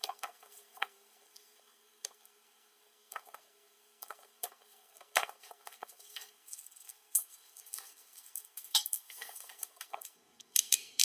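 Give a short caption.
Utility knife slitting the outer jacket of a heavy four-conductor electrical cable, played back sped up: a quick, irregular run of sharp clicks and scrapes from the blade.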